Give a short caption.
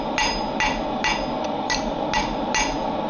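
Hand hammer striking a red-hot 15 mm O1 tool-steel bar on an anvil, forging a lathe hook.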